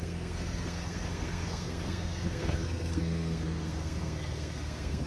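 Car engine and road noise, a steady low drone, heard from inside the moving car's cabin.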